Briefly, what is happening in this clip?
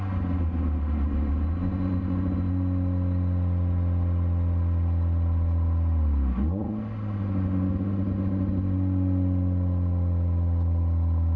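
Naturally aspirated Hyundai Veloster's 1.6-litre four-cylinder heard at the tailpipes through an aftermarket axle-back exhaust while driving: a steady low drone under way.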